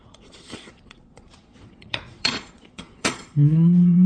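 A metal spoon clinking against dishes and a wooden cutting board, a few light clicks and then two sharper clinks under a second apart. Near the end comes a man's long, steady hummed "mmm" while eating.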